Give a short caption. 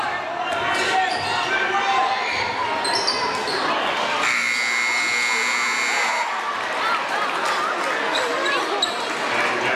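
Crowd noise in a gymnasium, with chatter and shouts throughout.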